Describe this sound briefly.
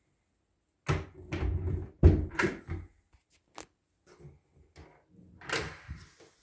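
An interior door being handled.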